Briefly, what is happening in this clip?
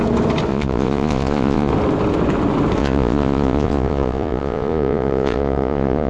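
Skid steer engine running steadily under load, heard from the operator's seat, with a hydraulic whine that shifts in pitch as the machine drives and works its bucket.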